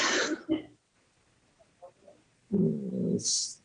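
A person's voice over a video call: a short vocal sound at the start, then a gap of silence, then a low wordless voice sound about three seconds in that ends in a breathy hiss.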